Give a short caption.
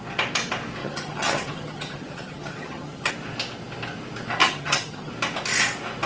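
Hand tools working the docking hardware of a motorcycle sissy bar.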